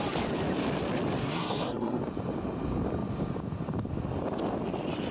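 Heavy wind buffeting the microphone while riding on a moving two-wheeler, over the steady rumble of the vehicle and its tyres on the road. A higher hiss drops out about two seconds in and comes back near the end.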